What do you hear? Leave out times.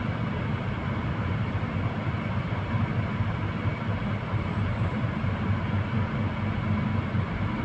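Steady road and engine noise heard inside the cabin of a moving car: a constant low drone with tyre hiss and no sudden events.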